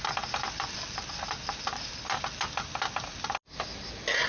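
Wooden spatula knocking and scraping on a cutting board as sliced onions are pushed off it into a frying pan: a quick, irregular run of sharp clicks that stops abruptly a little over three seconds in.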